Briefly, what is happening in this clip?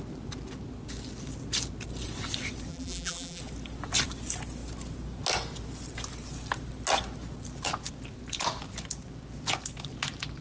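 Glossy, clicky Elmer's Unicorn Magic slime being kneaded and pressed by hand, giving sharp scattered clicks and pops.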